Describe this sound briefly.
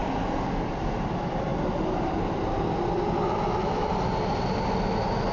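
Keikyu 1000 series eight-car stainless-steel electric train pulling away from the platform and accelerating past, growing louder as it goes. The electric traction motors give a whine that rises slowly in pitch over the rumble of wheels on rail.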